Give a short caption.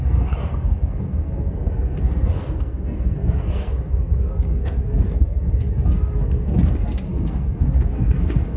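GAZelle van driving over a broken, potholed road, heard from inside the cab: a steady low engine and tyre rumble with frequent knocks and rattles as it jolts over the bumps.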